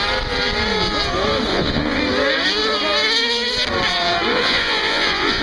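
Several off-road racing buggy engines running at once on a dirt track, their notes overlapping and rising and falling as the drivers rev and lift through the corner.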